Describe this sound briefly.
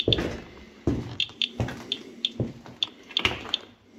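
Footsteps crunching and scuffing on grit and debris over a concrete floor, an irregular run of crackles and sharp clicks.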